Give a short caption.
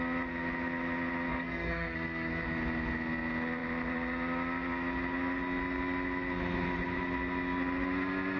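Sport motorcycle engine heard from on board at track speed over steady wind rush. Its pitch climbs and falls with throttle and gear changes.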